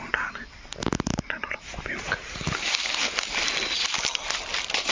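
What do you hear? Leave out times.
Dry bamboo leaf litter crunching and rustling under footsteps and hands, an uneven run of crackles throughout.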